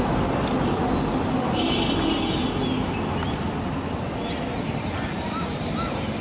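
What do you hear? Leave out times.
Steady high-pitched drone of crickets or cicadas, with scattered faint bird chirps.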